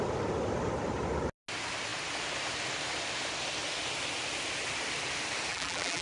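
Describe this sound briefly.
Small stream of water rushing over gravel and stones, a steady hiss.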